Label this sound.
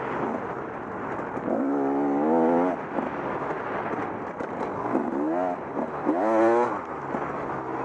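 dirt bike engine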